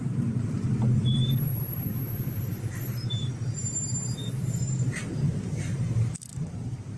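City street traffic: the steady low rumble of idling buses and minibuses close by, with a few faint short high squeaks over it.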